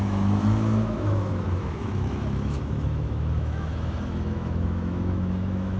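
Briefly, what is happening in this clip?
Low, steady engine rumble of motor traffic.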